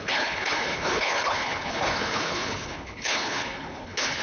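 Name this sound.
sheet metal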